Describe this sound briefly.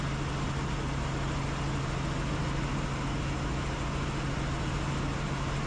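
Helicopter engine and rotors running steadily: a constant low hum over an even rush of noise, with no change in pitch or level.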